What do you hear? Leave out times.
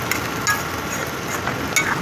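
Chopped vegetables sizzling as they fry in hot oil in a steel kadhai. A steel ladle stirs them, scraping around the pan and clinking sharply against the metal now and then.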